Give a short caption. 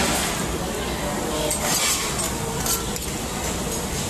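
Metal tongs and utensils clinking against metal dishes on a restaurant table, a few separate clinks.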